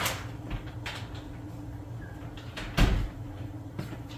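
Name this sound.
kitchen noises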